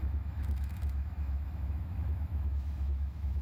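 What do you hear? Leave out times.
Freight train's lead diesel locomotive sounding its multi-tone air horn as it approaches and passes.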